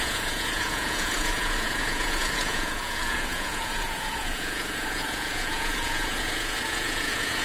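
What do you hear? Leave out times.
Honda XR250's single-cylinder four-stroke engine running steadily, under a steady hiss of wind and road noise.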